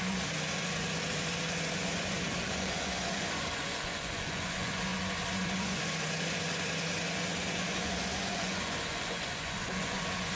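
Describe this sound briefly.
Chevrolet Silverado 1500 running, heard from under the truck at the front lower control arm: a steady mechanical rumble and noise.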